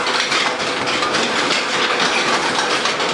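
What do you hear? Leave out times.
Fairground Whip ride machinery running: a steady, loud mechanical rattle and clatter over a constant hum.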